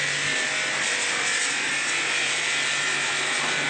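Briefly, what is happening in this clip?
Pressure washer running: a steady hum from the pump under the loud hiss of its water jet spraying over a motorcycle engine and parts.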